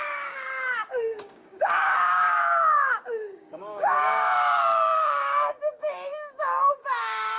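A woman screaming and wailing in three long, high-pitched drawn-out cries with short gaps between them, then shorter broken cries near the end.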